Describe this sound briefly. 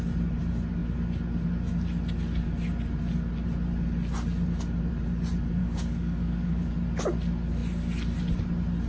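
Puppies play-fighting: scattered small scuffs and clicks of paws and claws on a foam mat.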